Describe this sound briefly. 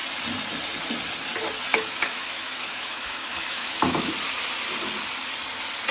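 Chicken pieces frying in hot oil in a non-stick wok.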